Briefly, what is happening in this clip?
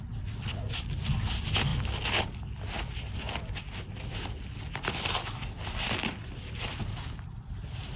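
Miniature schnauzer puppy tearing and chewing a roll of toilet paper: irregular ripping and rustling of paper.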